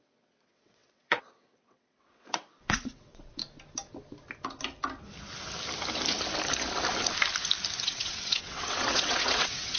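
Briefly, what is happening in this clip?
A panko-breaded cutlet frying in hot oil.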